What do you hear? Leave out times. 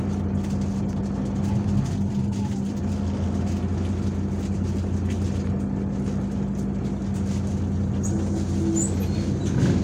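MAZ 103 city bus heard from inside the passenger cabin as it drives.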